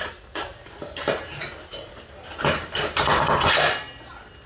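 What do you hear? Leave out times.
Metal tools and rear-brake parts clinking and rattling as they are handled.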